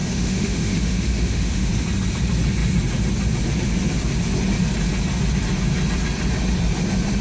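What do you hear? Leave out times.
Freight cars of a passing train rolling by at speed: the steady, loud noise of steel wheels running on the rails.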